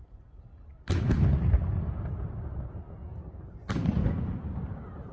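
Two aerial firework shells bursting about three seconds apart. Each is a sharp bang followed by a long rolling rumble that fades away.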